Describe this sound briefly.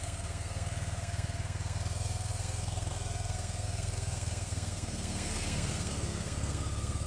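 Yamaha Aerox 155's single-cylinder, liquid-cooled engine idling steadily and smoothly while its radiator is being filled with coolant.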